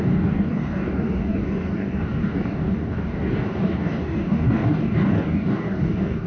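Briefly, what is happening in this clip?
New York City subway train passing at close range, its wheels rumbling and clacking on the rails.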